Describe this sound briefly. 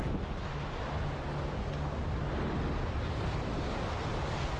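Wind buffeting the microphone over the wash of sea waves, with a steady low hum underneath.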